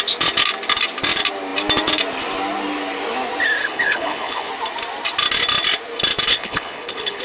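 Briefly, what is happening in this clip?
Steel shelf beams of a boltless rack being slotted into the keyhole holes of the steel uprights: irregular light metal clicks and knocks.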